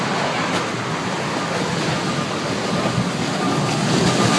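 Storm water rushing steadily through a catch basin and its full outfall pipe, a roof's rain leader system draining after its frozen underground line was thawed; the rush grows a little louder near the end.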